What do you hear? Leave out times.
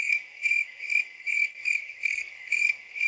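Cricket chirping.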